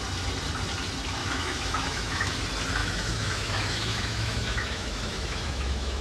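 A steady, even hiss in the background, with a few faint ticks over it.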